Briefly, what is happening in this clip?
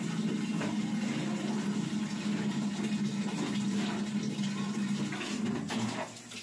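Water running or pouring steadily.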